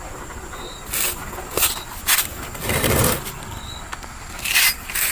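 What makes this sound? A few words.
handling noise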